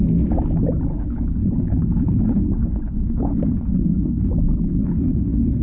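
Underwater ambience: a steady low rumble with small bubbling gurgles scattered through it, starting abruptly.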